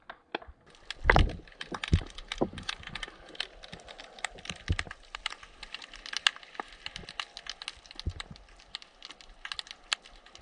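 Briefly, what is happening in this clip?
Underwater crackling.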